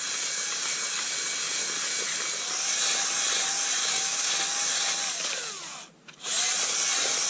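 Cordless drill mixing fishing groundbait, its motor whining steadily. It runs down and stops about six seconds in, then starts again near the end.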